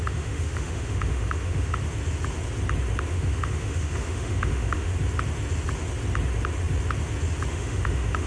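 Low wind rumble on the microphone of an outdoor recording, with short high chirps repeating irregularly about three times a second.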